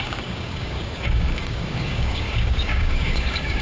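Wind rumbling on the microphone in uneven gusts, picking up about a second in, over faint scattered high clicks and chirps.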